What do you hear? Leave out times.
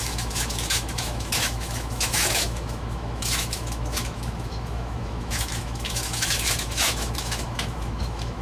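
Trading card packs being opened and the cards handled.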